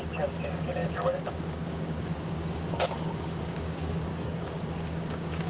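Steady low drone of an idling engine running throughout, with a short spoken word early on.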